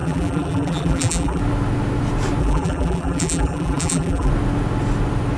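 Three pairs of sharp computer clicks, each a quick press and release, about one, three and a half, and four seconds in, over a steady low electrical hum.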